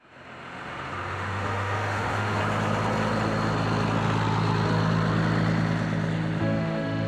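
1994 Dodge Ram 2500's 12-valve Cummins straight-six turbodiesel driving past with engine and road noise, swelling to its loudest a few seconds in and then easing off.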